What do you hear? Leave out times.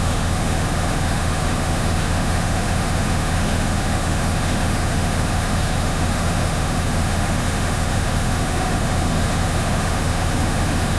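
Airford 12 V portable tire air compressor running steadily while inflating a car tire through a hose on the valve, with a fast, even pulse.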